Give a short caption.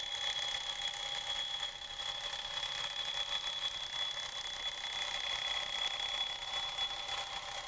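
Streamline metal twin-bell alarm clock ringing steadily: its hammer striking the two metal bells in an unbroken, bright ring.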